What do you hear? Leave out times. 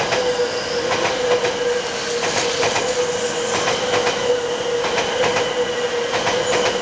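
Electric train running along the tracks, with a steady whine held for most of the time and wheels clicking over rail joints.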